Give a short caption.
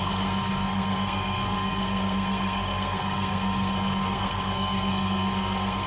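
Wood lathe running at speed with a steady motor hum that swells gently and regularly, while a pen blank spinning on its mandrel is buffed with a cloth to polish a microcrystalline wax finish.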